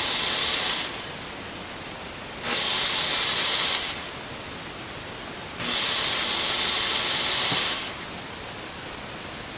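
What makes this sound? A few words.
hiss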